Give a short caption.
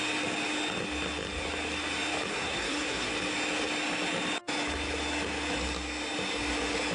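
Electric hand mixer running steadily, its beaters churning through creamed margarine and egg yolk in a stainless steel bowl.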